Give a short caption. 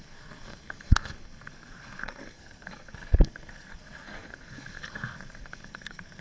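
Snow crunching and scraping close to a body-mounted action camera as a snowboarder shifts about in deep snow beside a snow wall. There is a steady rustle with several sharp knocks.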